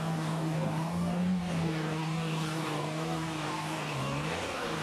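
Nissan Patrol Y60's engine working hard at high, steady revs under load on a steep muddy climb, the revs dipping briefly about four seconds in.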